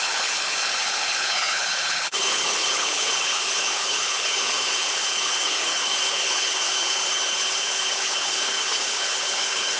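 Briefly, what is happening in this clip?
Knocks and clicks of setting up.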